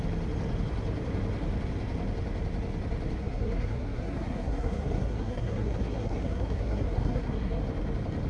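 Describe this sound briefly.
Belt-driven single-piston air compressor with a 0.5 hp Crompton single-phase electric motor running steadily: a loud, even mechanical drone with a steady hum under it.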